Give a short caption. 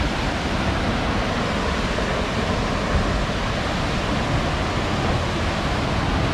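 Ramboda Falls, a 109 m waterfall, pouring down with a steady, even rush of falling water.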